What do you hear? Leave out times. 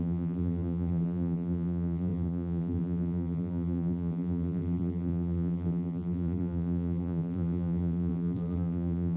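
Steady in-flight cabin noise of a Boeing 737-800, heard from inside the cabin: an even drone of the CFM56 engines and the rush of air along the fuselage, with a low steady hum.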